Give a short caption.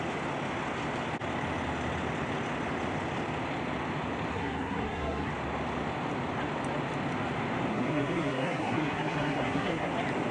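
Steady rush of highway traffic passing close by.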